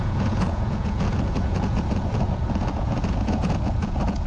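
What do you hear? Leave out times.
Loud, steady wind rush buffeting the microphone of a bicycle-mounted camera on a fast downhill run.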